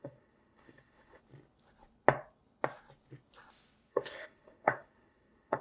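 Wide-bladed cleaver-style knife chopping smoked chicken strips on a bamboo cutting board: about seven uneven knife strikes on the wood, the loudest about two seconds in.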